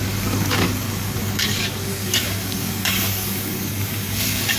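Metal spatula scraping and clanking against a large wok as fried noodles are stirred and tossed, with several sharp strikes over a steady sizzle and a low hum.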